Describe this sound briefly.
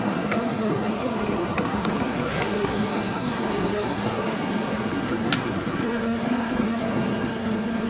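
Electric arc welder running while pedal-box parts are welded: a steady electric hum with a faint hiss and a few light ticks.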